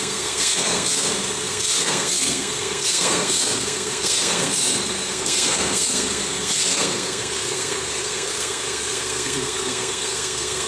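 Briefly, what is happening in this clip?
10 kVA spot welding machine making test welds.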